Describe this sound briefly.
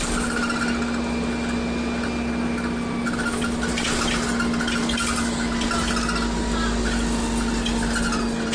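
ADL Dart single-deck bus heard from inside the passenger saloon while driving.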